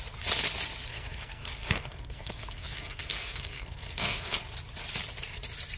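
Intermittent crinkly rustling of dry leaves and crop stalks, with one sharp click about one and a half seconds in.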